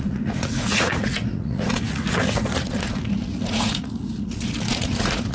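Sheets of paper and a clear plastic bag being handled, rustling and crinkling, with a few sharper crackles about a second in and near the middle.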